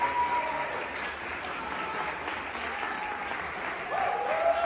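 Audience applauding, with whoops and cheers rising and falling over the clapping near the start and again from about four seconds in.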